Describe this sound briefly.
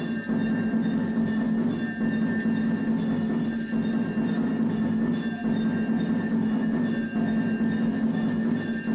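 Temple bells ringing continuously and rapidly during an aarti, the ringing held steady without dying away, over a steady low drone.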